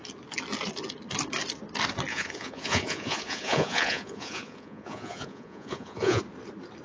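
Plastic bags and foil trading-card packs being handled and shuffled: irregular crinkling and rustling with soft taps, loudest about three and a half seconds in.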